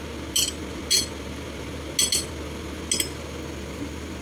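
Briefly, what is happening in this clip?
Table knife clinking against a plate while slicing through a meatloaf: about seven short, sharp clinks at irregular intervals.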